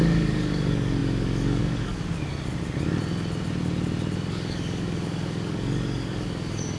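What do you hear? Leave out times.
A motorcycle engine at low speed, rising and falling in pitch with the throttle as the bike circles.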